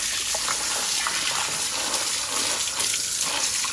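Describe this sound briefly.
A steady stream of water pouring and splashing onto a poodle's wet coat and into a basin of soapy water.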